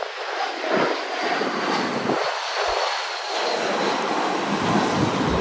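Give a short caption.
Jet engines of a British Airways Airbus A319 on final approach with its gear down.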